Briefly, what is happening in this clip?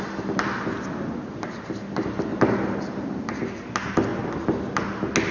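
Chalk writing on a chalkboard: a run of short scratchy strokes and sharp taps as numbers and letters are chalked on.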